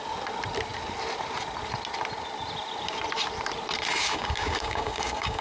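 Footsteps through taiga undergrowth: a string of sharp twig snaps and cracks underfoot, with a longer rustle about three and a half seconds in.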